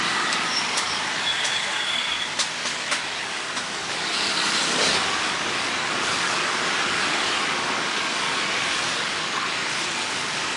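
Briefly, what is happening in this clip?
Street traffic ambience: motorbike and car engines passing in a steady wash of noise.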